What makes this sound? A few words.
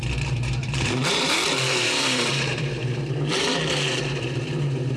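car engine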